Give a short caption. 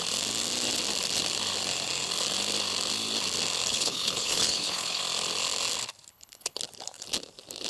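Motorcycle engine running and revving, its pitch climbing through the gears.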